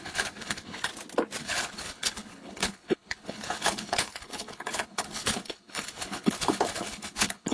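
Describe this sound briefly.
Hand-operated staple gun firing staples into wooden rafters.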